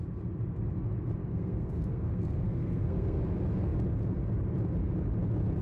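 Steady engine and tyre-on-road rumble inside a moving car's cabin, heavy in the low end.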